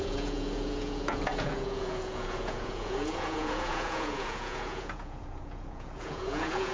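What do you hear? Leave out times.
Lobster boat's engine running steadily, with a whine that comes and goes, rising and falling in pitch.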